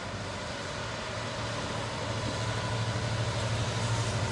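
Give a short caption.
Freightliner Class 66 diesel locomotive (two-stroke V12) passing at the head of a container freight train.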